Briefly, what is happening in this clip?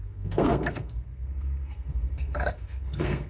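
Hand tools clicking, scraping and knocking against a chainsaw's metal housing while screws are worked with a T-handle hex key.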